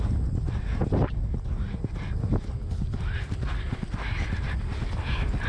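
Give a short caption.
A ridden horse's hoofbeats on grass turf at speed across a cross-country field, under a constant low rumble of wind on a helmet-mounted microphone.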